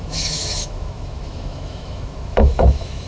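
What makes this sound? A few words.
spray can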